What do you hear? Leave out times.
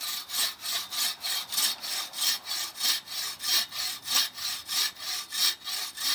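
TrailBlazer 24-inch takedown buck saw cutting through a 10-inch log by hand.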